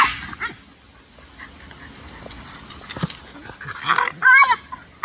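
Boston Terrier's silly play vocalizations: a short, rough, grumbling burst at the start, then a whining call that bends in pitch about four seconds in and a brief yip just before the end.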